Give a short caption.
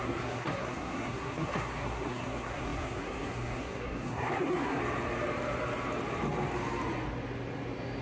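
Haas VF-OE CNC vertical machining center running with a steady hum.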